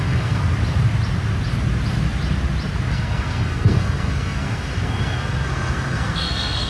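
Steady low rumble of distant city traffic, with a single thump about three and a half seconds in.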